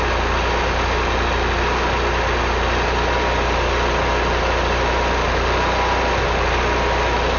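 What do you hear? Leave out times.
Cummins Onan RV generator starting and running without load, its engine speed going up and down instead of holding steady. This surging is typical of a carburetor whose jets are blocked by varnish from fuel left to evaporate during months of storage.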